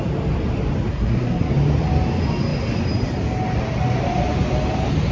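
Steady city street noise dominated by a low rumble, with a couple of faint high tones about halfway through.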